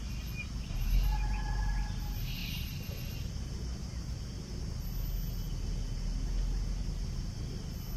I made this field recording using GoPro Hero 7 Black in July 2020. It was recorded during the day around lunchtime in the jungles outside of Kuala Lumpur at the Selangor border